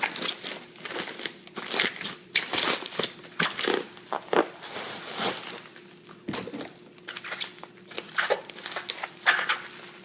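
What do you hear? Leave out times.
Plastic packaging being handled and pulled apart: a plastic mailer bag and bubble wrap crinkling and rustling in irregular bursts.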